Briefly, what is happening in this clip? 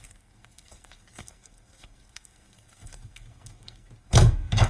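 Hands squeezing, pressing and folding a thick glossy pearl slime, giving irregular sticky crackles, pops and squelches.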